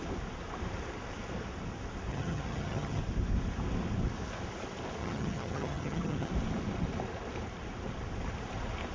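Wind buffeting the microphone outdoors, an uneven low rumble that swells now and then, with no clear engine note.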